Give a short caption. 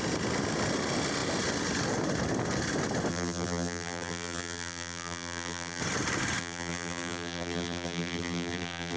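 Motorcycle engine running while under way on a brick-paved track.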